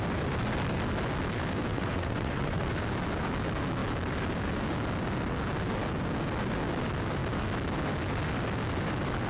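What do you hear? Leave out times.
Steady rush of wind on the microphone mixed with engine and road noise from travelling at motorway speed among a group of motorcycles.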